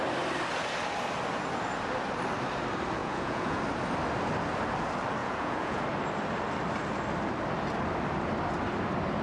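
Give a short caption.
Busy city street traffic: a loud, steady wash of engines and road noise, with no single vehicle standing out.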